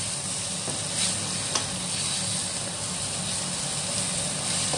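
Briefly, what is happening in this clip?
Snap peas and Chinese sausage sizzling in a frying pan while a spatula stirs and clacks against the pan in quick, irregular strokes.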